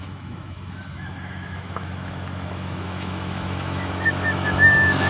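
A road vehicle approaching on the adjacent road, its engine and tyre noise growing steadily louder. A few short high notes sound about three and a half to four and a half seconds in.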